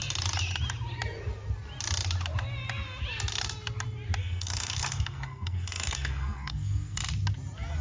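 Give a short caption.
Huina RC excavator's electric gear motors running, a steady low hum broken by about seven short grinding, ratcheting bursts as the arm and bucket move through sand.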